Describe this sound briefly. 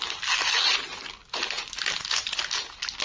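Paper label and clear plastic blister of a Misket bubble gum strip pack crinkling and tearing as it is peeled and handled, in long stretches broken by short pauses.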